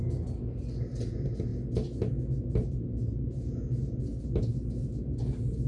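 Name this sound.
background hum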